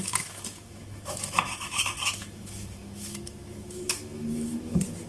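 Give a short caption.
Small kitchen knife slicing cherry tomatoes on a wooden cutting board, with scattered short taps and scrapes of the blade on the board.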